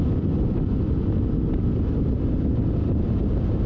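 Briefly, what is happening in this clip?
Motorcycle riding noise: steady wind rush on the microphone mixed with the bike's engine and road noise at cruising speed.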